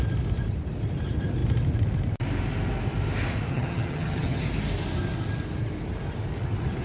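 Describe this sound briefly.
Steady low rumble of a vehicle's engine and tyres heard from inside the cabin while driving.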